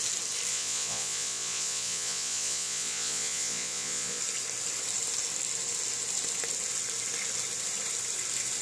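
Shower running with a steady hiss of falling water, left on to test for a leak. Water is escaping through cracked grout at the base of the shower.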